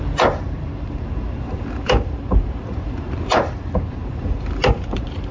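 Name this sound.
car door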